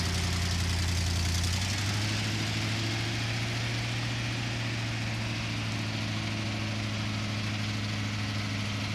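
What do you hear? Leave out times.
A 1976 Ford F600 dump truck's engine runs steadily at idle while the dump bed is raised by its hoist.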